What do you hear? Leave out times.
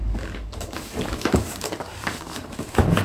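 Large cardboard box of a flat-packed shelving unit being handled.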